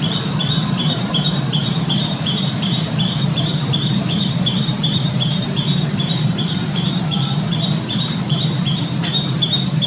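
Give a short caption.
Outdoor ambience.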